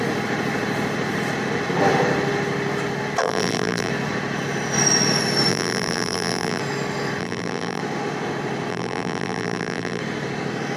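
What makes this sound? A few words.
kitchenware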